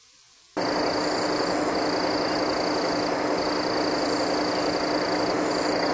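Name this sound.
audio feed noise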